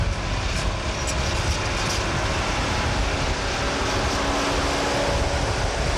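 Liebherr R962 hydraulic excavator's diesel engine running loudly under load as the machine slews and swings its boom and empty bucket, a deep steady rumble with a faint hum over it.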